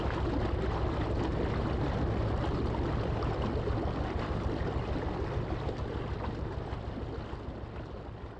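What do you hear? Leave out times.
Boat engine running, with water rushing along the hull.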